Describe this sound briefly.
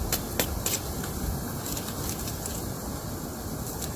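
Handling and opening an MRE coffee packet.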